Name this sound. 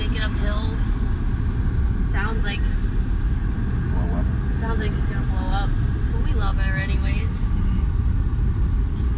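car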